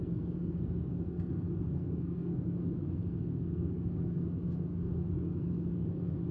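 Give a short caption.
Steady cabin noise of a Boeing 737-800 in cruise flight, heard inside the cabin over the wing: the low, even rush of its CFM56-7B jet engines and airflow, with a steady low hum running through it.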